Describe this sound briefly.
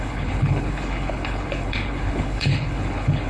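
Fingers picking and peeling at the plastic-coated wrapping of an L.O.L. Surprise! Confetti Pop ball: irregular sharp clicks and crinkles.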